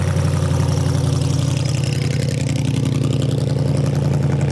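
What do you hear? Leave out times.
Hot rod and classic car engines running as the cars roll slowly past, a low steady engine note.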